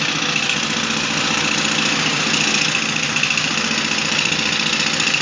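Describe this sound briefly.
Excavator-mounted down-the-hole (DTH) hammer drill running steadily, a rapid air-driven hammering of the bit into the ground over the excavator's running engine, with no let-up.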